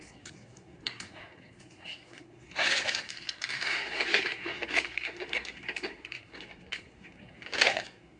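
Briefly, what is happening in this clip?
Dry kibble rattling and rustling in a plastic gravity pet feeder, in several noisy bursts with many scattered clicks.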